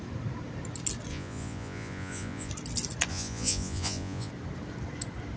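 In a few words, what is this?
dog tags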